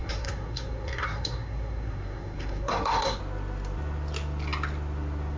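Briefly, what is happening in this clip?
Eggs cracked one after another against the rim of a stainless-steel food-processor bowl.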